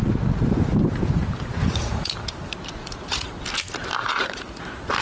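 Plastic of a Casio fx-7700GE graphing calculator cracking and snapping as it is broken apart. A couple of seconds of low rumbling handling noise give way to a scattering of sharp cracks.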